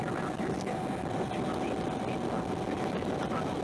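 Bombardier Q400's Pratt & Whitney PW150A turboprop engines and propellers, heard from inside the passenger cabin as a loud, steady drone with one steady tone above a dense rumble, during the take-off roll.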